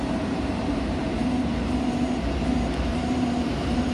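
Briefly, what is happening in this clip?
E2 series Shinkansen train pulling out and accelerating, its traction motors giving thin whining tones that rise slowly in pitch over the steady running noise of the train. It grows gradually louder.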